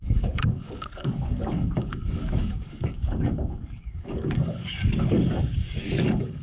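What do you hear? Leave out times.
Small waves slapping against the hull of an aluminium jon boat, with wind buffeting the microphone in uneven surges and scattered light knocks and clicks.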